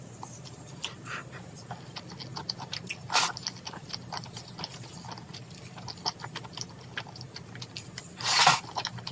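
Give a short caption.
Close-miked eating of cream-sauced tteokbokki with chewy jjolmyeon noodles: many small, wet chewing clicks and smacks.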